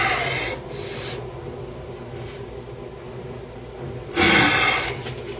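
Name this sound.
breathing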